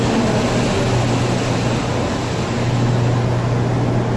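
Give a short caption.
Concarril NM-79 rubber-tyred metro train braking into a station and coming to a stop, with a whine that falls in pitch as it slows over a steady low hum.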